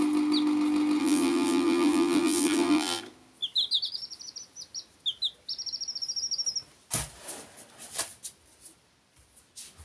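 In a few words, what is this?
chick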